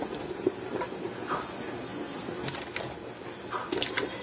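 A pot of beef broth boiling on the stove: a steady hiss with scattered small pops and clicks, one sharper click a little under three seconds in.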